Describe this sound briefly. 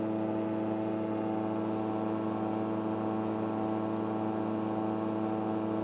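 CGS Hawk ultralight aircraft's engine and propeller running steadily in level cruise flight, heard from inside the cockpit. The pitch and loudness stay constant throughout.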